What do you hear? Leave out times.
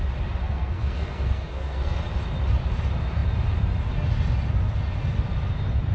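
Amtrak Surfliner passenger train passing, a steady rumble of the cars rolling by, with faint high-pitched tones at times.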